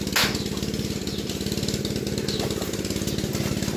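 A small engine running steadily at idle, an even low chugging, with one sharp knock about a third of a second in.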